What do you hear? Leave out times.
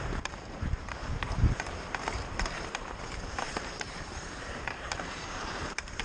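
Ice skate blades scraping and carving on rink ice under a skating player, with short low rumbles of wind on the microphone and scattered sharp clacks of hockey sticks and puck.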